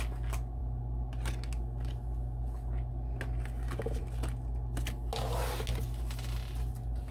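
Tarot and oracle cards being handled: cards lifted one by one from a stand and the deck picked up, with scattered light clicks and a longer sliding rustle of cards about five and a half seconds in.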